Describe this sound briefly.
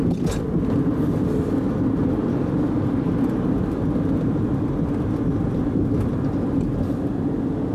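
Steady road and engine noise of a car driving, heard from inside the car.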